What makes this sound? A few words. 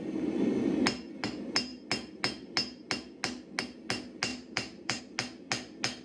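hammer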